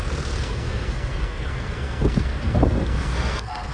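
Steady low rumble of a car driving on the road, heard from inside the cabin, with two short louder sounds a little past the middle.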